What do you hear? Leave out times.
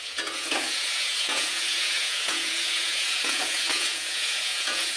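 Oil sizzling as turmeric-coated chunks fry in a black iron kadai, with a metal spatula clinking and scraping against the pan as they are stirred.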